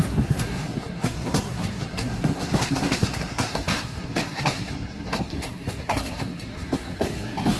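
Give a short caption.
Moving passenger train's wheels clattering over the rail joints: a steady clickety-clack of quick repeated clacks over a constant low rumble, heard close to the track from the side of the running carriage.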